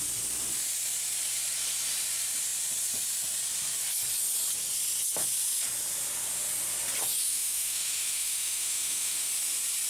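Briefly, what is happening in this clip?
Spray foam gun hissing steadily as it sprays insulation foam into the wall cavities.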